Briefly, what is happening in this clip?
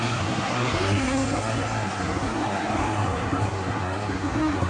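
Street traffic noise.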